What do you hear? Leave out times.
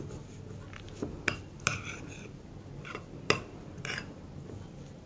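A steel spoon stirring and scraping milk-moistened semolina in a cut-glass bowl. Faint scraping is broken by scattered light clinks of the spoon against the glass, and a few of the clinks ring briefly.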